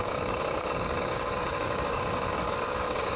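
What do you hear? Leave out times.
Yamaha F1ZR's 110 cc single-cylinder two-stroke engine running at a steady pitch while riding at cruising speed, heard from the bike with wind rumbling on the microphone.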